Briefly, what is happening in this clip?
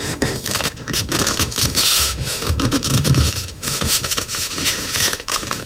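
Origami paper being folded and creased by hand: irregular rustling, crinkling and scratching as fingers press and slide along the folds.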